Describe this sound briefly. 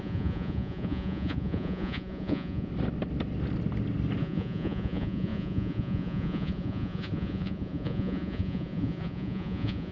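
Takeuchi TB2150 excavator's diesel engine running steadily under working load, with scattered knocks and clanks from the machine at work.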